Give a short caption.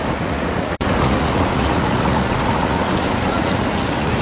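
Running water.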